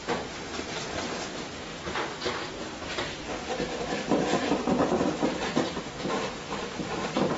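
Bristle brush scrubbing and dabbing oil paint onto a canvas: a run of short scratchy strokes, busiest and loudest about four to six seconds in.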